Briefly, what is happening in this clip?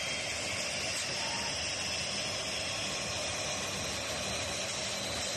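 Steady running noise of a CNC glass-drilling line for gas-stove glass panels, with conveyor belts and drilling heads working.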